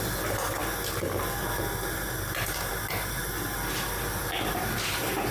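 Red palm oil poured from a plastic bottle into a pot of soup: faint soft pouring with a handful of sharp, scattered clicks and ticks from the bottle and pot.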